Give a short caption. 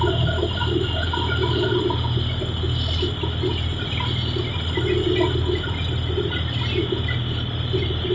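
Sea water rushing and splashing along the hull of a boat under way, over a steady low drone.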